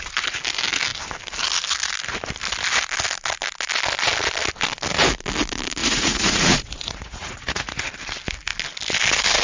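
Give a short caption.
Velcro (hook-and-loop fastener) being peeled apart by hand in long, loud crackling rips, one after another with brief pauses between pulls.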